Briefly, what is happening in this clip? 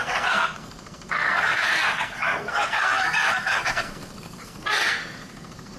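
Hyacinth macaw calls: loud, harsh squawks in repeated bursts with short pauses between them.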